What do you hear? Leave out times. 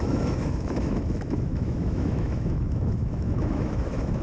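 Wind buffeting a GoPro action camera's microphone on a fast descent of a groomed ski slope.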